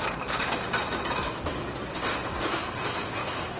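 Wire shopping cart rattling and clattering as it is pushed over a hard store floor, an uneven run of small metal knocks.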